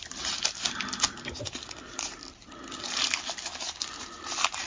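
Packaging crinkling and rustling as accessories are handled and taken from the box, with scattered light clicks and taps and a brief lull about halfway.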